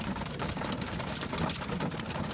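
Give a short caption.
Hail pelting a vehicle's roof and windows, heard from inside the cabin as a dense, steady clatter of sharp ticks, with a low rumble underneath.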